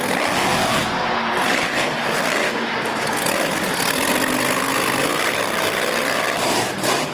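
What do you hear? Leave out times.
Monster truck engine revving hard and rising and falling in pitch as the truck drives and wheelies over crushed cars.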